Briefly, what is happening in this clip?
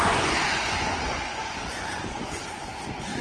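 A vehicle passing by.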